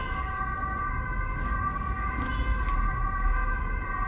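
A steady whine of several held tones that does not rise or fall, over a low rumble.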